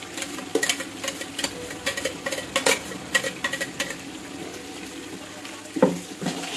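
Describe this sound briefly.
Ground masala paste being scraped and knocked out of a steel mixer-grinder jar into an aluminium cooking pot.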